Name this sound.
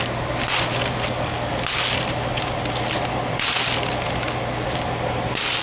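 door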